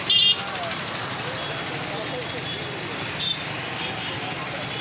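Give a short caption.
A group of men talking over one another at close range.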